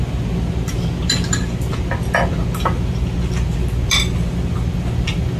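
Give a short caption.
Light clicks and clinks of metal chopsticks and spoons against ceramic bowls and plates as food is picked up.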